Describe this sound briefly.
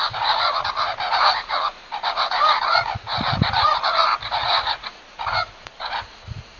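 A flock of greater flamingos honking continuously, many goose-like calls overlapping, with brief lulls: the calling that goes with their group courtship display.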